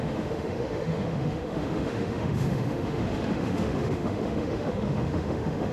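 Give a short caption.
CSX double-stack intermodal train passing close by: a steady rumble of steel wheels on the rails, with clickety-clack and a few sharp clacks from the wheels.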